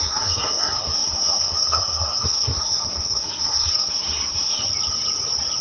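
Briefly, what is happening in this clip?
Insects trilling in one steady, high-pitched drone, over a low, fluttering rumble and a few faint chirps.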